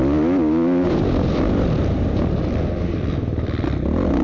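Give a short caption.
Motocross bike engine heard from on board the bike, very loud and revving up and down over and over as the rider opens and closes the throttle around the dirt track.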